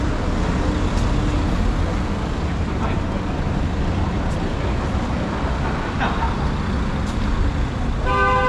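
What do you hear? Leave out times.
City street traffic: a steady low rumble of car engines and tyres.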